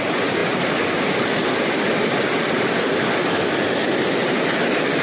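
Swift, muddy river current rushing steadily past rocks.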